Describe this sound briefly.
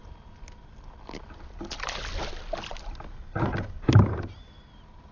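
Small clicks and knocks of gear being handled on a kayak.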